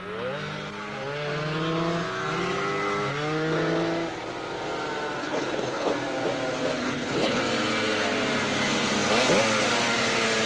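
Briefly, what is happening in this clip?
A group of trail motorcycles riding toward the camera, several engines at once revving and changing up through the gears.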